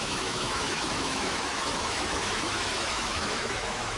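Rushing water from a rain-swollen hillside stream or runoff beside the trail, a steady even gush.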